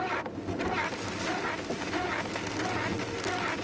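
Heavy rain pelting a moving car's roof and windshield, with the wipers swishing across the glass in a regular rhythm roughly twice a second and the engine humming low underneath.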